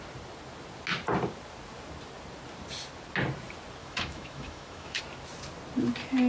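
Handling sounds from small objects being picked up and set down: a few scattered light clicks and knocks, spaced a second or more apart, with a short low hum near the end.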